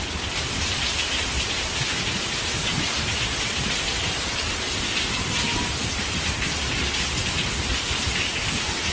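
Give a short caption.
Steady rain falling, an even, unbroken hiss.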